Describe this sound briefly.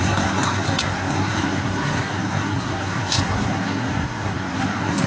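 Quarter horse grazing close by: irregular sharp snaps and crunches of grass being torn off and chewed, over a low steady hum.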